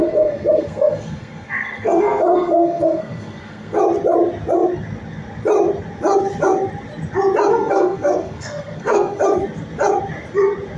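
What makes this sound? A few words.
dog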